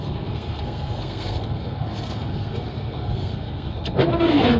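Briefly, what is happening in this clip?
Steady engine and road noise heard inside a moving car's cabin, with a few short clicks.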